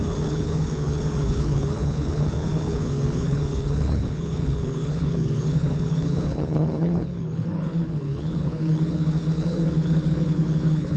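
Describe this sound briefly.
Huanqi H899b quadcopter's electric motors and propellers buzzing close up, several pitches wavering up and down together as the motor speeds change in flight.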